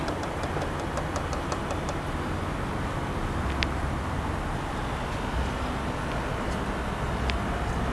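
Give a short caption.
Steady low rumble and hiss of aquarium aeration running in fish tanks, air bubbling up from air stones.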